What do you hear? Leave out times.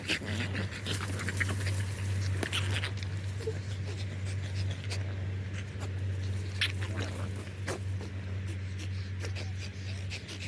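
French bulldogs playing, with short, irregular scuffling and breathing noises over a steady low hum.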